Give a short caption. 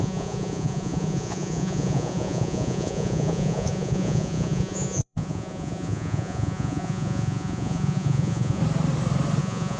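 Steady low hum of vehicle engines and traffic in the background.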